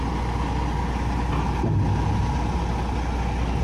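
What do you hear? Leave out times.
Diesel engine of a tri-axle dump truck running steadily while it unloads dirt from its raised bed. Three heavy thumps stand out.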